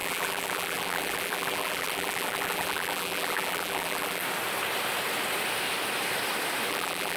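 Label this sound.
rain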